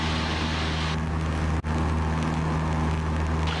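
Cessna 172P's four-cylinder Lycoming engine and propeller running steadily at climb power, heard from inside the cabin, with a momentary dropout a little under two seconds in.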